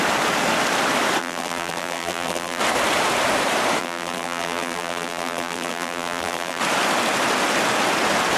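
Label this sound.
stream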